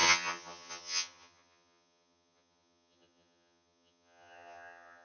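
A large paper page of a hardcover picture book being turned by hand: a brief rustle lasting about a second and a half.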